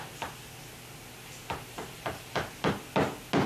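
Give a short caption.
Taps against a metal espresso portafilter basket full of ground coffee, settling the grounds before tamping.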